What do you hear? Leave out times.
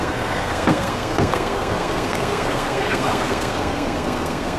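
Steady rumble of a car engine running.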